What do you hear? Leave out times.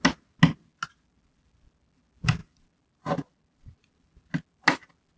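Small plastic building bricks clicking and snapping as pieces are pressed onto a toy car model.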